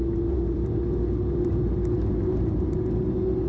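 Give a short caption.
Toyota Tacoma pickup driving slowly on a dirt road, heard from inside the cab.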